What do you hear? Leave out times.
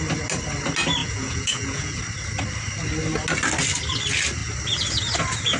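A spatula stirring vegetables in a metal wok, knocking and scraping against the pan in scattered clicks and clangs.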